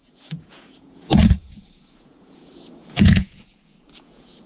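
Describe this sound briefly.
Old Welland Vale True Temper fire axe on a new 32-inch handle chopping into a frozen spruce log.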